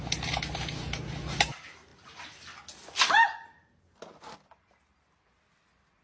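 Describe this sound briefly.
Steady low rumble of a car's interior on the move.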